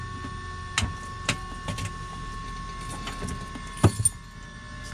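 Light aircraft cockpit with the engine shut down and the propeller stopped: a steady high electrical whine over a low rumble, with a few sharp clicks, the loudest a close pair about four seconds in.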